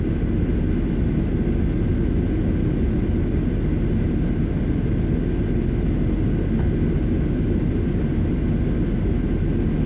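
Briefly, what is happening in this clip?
Boeing 737-800's CFM56 turbofan engines at low thrust while taxiing, heard inside the cabin at a window seat by the wing: a steady low rumble with a thin, steady whine above it.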